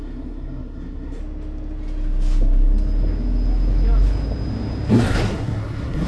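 City bus interior: the bus's low engine rumble, swelling about two seconds in and easing after four, with a faint high whine for a couple of seconds and two short bursts of hiss near the end.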